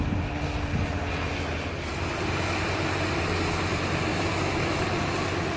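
Crawler bulldozer's diesel engine running with a steady low drone and a wash of mechanical noise; a higher hum that sits over it drops away about a second in.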